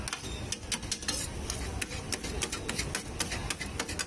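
Metal spatula and knife clinking and scraping on a steel tray as shredded chicken is tossed with sauce and cabbage: many quick, irregular clicks over a steady low rumble.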